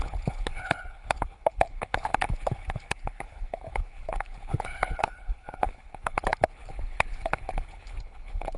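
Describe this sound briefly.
Mountain bike rattling and clattering over a rough dirt trail, with a dense, irregular run of knocks as it hits bumps and roots.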